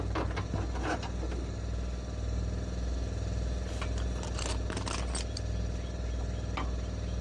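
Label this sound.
air hammer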